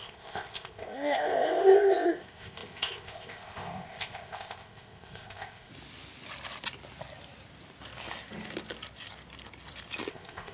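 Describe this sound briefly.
Potato crisps crunching and being chewed, with many short sharp crackles throughout.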